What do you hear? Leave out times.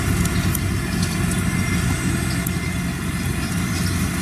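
Claas tractor engine running steadily as it pulls a Claas Liner 3600 four-rotor rake through cut grass, with a few light clicks scattered through the steady engine sound.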